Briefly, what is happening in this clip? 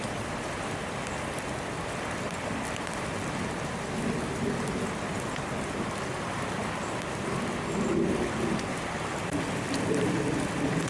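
Steady patter and hiss of wet snow falling, much like rain.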